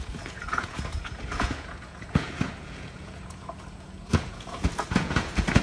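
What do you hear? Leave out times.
Wild apples dropping onto plastic tarps in scattered, irregular thuds and knocks, some in quick clusters, as a long picking pole shakes the branches above.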